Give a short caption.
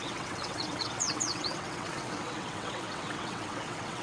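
A chorus of frogs calling in a steady haze.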